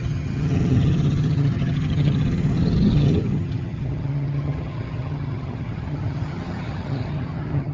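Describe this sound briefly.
City street traffic: motor vehicles driving past close by.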